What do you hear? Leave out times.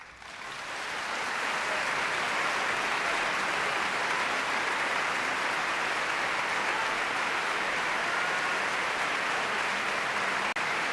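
Large theatre audience applauding.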